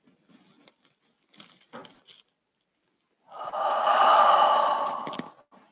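A person breathing out audibly in one long exhale lasting about two seconds, starting a little past halfway through. It is preceded by a few faint rustles and clicks.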